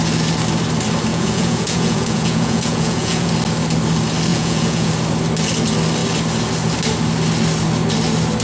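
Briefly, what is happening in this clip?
Stick (arc) welder crackling and sizzling as a copper-alloy electrode at about 50 amps builds up a worn, egg-shaped hole in a brass bearing.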